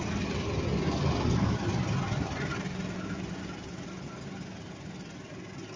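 CC 204 diesel-electric locomotive running past at close range, its engine loudest about one and a half seconds in and then fading as the coaches roll by.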